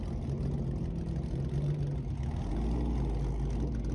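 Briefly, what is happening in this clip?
1950s racing car engines idling and pulling away slowly one after another, swelling and fading as each car passes.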